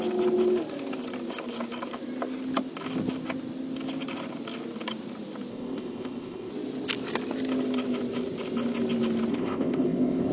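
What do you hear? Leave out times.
Quick runs of light clicks and ticks from hand tools as screws are backed out of the plastic fender-well liner at the front bumper cover of a 1996 Chevy Impala SS. A faint low wavering hum runs underneath.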